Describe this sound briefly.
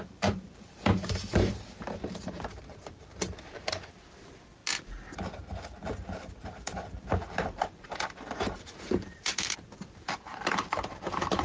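Irregular clicks, knocks and scraping of a small space heater's plastic housing being handled and taken apart, with a screwdriver and a plastic pry tool against the plastic case.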